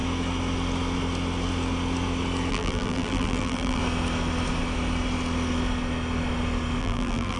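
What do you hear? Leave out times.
ATV engine running at a steady speed while riding along a trail, a constant drone with an unchanging hum.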